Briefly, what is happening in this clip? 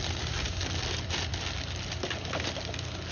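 Tissue paper crinkling and rustling as hands rummage through a shopping bag, a run of irregular crackles.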